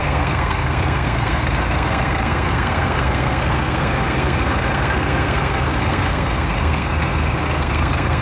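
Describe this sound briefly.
Heavy diesel engine running steadily with a low, even hum.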